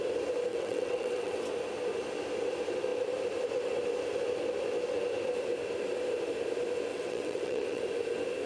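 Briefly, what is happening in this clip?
Homemade gas forge running, its burner fed by a vacuum cleaner used as the blower.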